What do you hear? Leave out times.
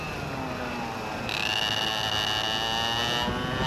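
An engine running continuously.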